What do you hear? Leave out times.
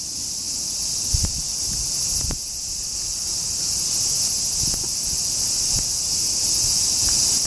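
A chorus of cicadas: a dense, steady, high-pitched drone.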